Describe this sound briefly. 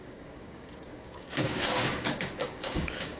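Small steel washers and nuts clinking and clicking as they are picked up and fitted onto the bolts of an aluminum bed plate, in scattered, irregular clicks and short scrapes.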